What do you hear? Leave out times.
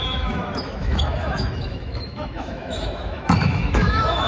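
Volleyball rally in a gym hall.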